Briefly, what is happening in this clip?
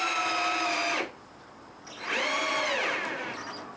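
Power drill boring down into a wooden framing board.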